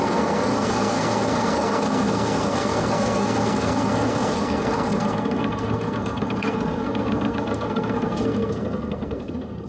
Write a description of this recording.
Next the sound of the malt mill grinding the malt. Heinerscheid, Cornelyshaff, Brauerei, Schrotmühle mit Malz, Dann das Geräusch von der Schrotmühle, die das Malz mahlt. Heinerscheid, brasserie, remplissage du malt, Son suivant : le malt moulu dans le moulin.